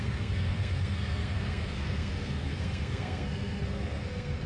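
Low, steady rumble of heavy diesel engines, led by a John Deere tracked excavator working under load as it drags a stuck mud truck through the bog.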